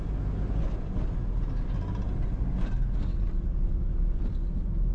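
Vehicle driving along a road, heard from inside the cabin: steady engine and road rumble, with a steady hum joining about three seconds in.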